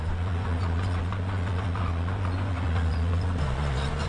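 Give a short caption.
Komatsu D51PX bulldozer's diesel engine running steadily under work.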